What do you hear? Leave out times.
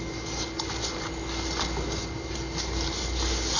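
Hands spreading and smoothing large bottle gourd leaves on a plate: faint, scattered rustling and brushing of the leaves.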